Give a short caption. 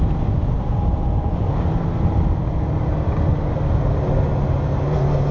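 Kawasaki Zephyr's air-cooled inline-four engine under way, its pitch rising as it accelerates out of bends several times, over heavy wind noise on the microphone.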